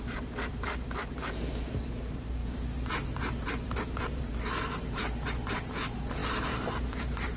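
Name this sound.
fountain pen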